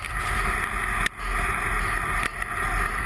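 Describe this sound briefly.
Kayak hull grinding steadily over beach pebbles as it slides down into the water.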